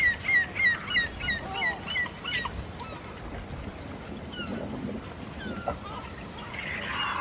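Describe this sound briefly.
Birds calling.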